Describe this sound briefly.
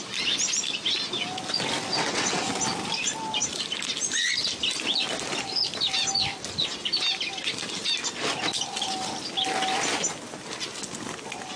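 Gouldian finches fluttering onto a hand, wings flapping, amid many short, high chirps from small birds.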